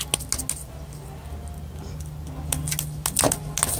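Sticky flour-and-water dough being worked between the fingers, giving a scatter of small, irregular clicks and ticks, thickest in the first second and again near the end.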